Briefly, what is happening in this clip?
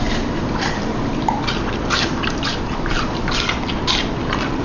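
Beagle chewing a piece of fresh watermelon.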